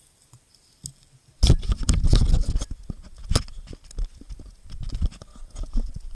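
Action camera picked up off the ground about one and a half seconds in: a sudden burst of loud handling knocks and rumble on its microphone, then irregular thuds and rustling as it is carried by a running person.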